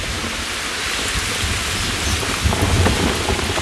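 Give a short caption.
Neyyappam batter deep-frying in hot oil in a small kadai, the oil sizzling and crackling steadily.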